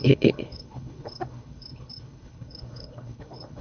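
Crickets chirping steadily in a high, regular rhythm of about three chirps a second. Near the start, three quick louder pitched calls.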